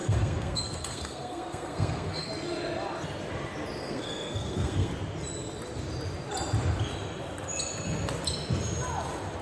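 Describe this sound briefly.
Table tennis ball knocking on bats and table during play.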